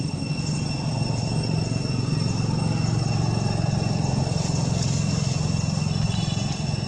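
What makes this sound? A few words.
vehicle engine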